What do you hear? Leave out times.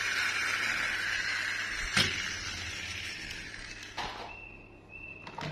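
Toy monster truck rolling across a tabletop.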